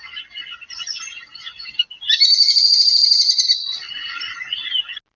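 Recorded merlin calling: a fast chattering run of sharp high notes, lasting about a second and a half in the middle, among fainter scattered high chirps.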